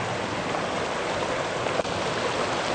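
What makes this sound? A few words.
river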